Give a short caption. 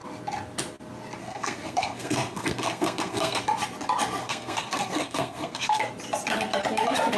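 A metal spoon clinking and knocking against a large plastic container while canned milk is poured and stirred into a banana drink.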